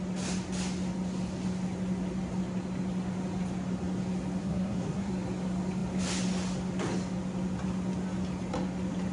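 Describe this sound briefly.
Steady low hum of commercial kitchen machinery, with a few short metallic scrapes and knocks of a metal ladle against a large steel stockpot.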